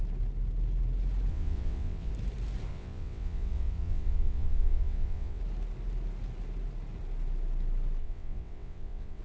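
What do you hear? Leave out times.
Heavy monsoon rain falling on a car's roof and windshield, heard from inside the cabin over the car's steady low rumble in slow traffic.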